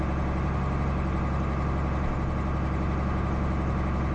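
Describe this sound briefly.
Large diesel engine of farm machinery running steadily, an unchanging low drone.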